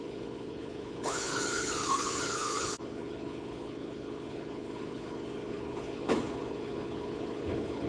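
Air die grinder with an end mill running for about a second and a half, its high whine dipping in pitch as it bites into an aluminum block and then cutting off. A steady low machine hum runs underneath, and there is one sharp knock about six and a half seconds in.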